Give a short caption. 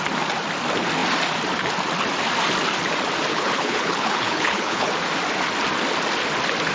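A waterfall's steady rush of falling water.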